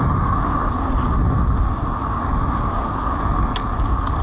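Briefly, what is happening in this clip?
Steady road noise of a car being driven: low rumble with an even tyre hum.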